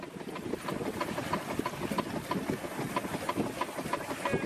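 Small steam launch's steam engine running under way, a steady even beat of about four strokes a second.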